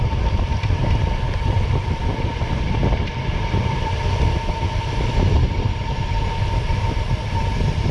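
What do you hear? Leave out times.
A vehicle under way: a steady, loud rumble with a constant whine above it that holds one pitch throughout.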